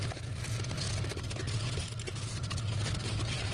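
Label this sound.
cloth wiping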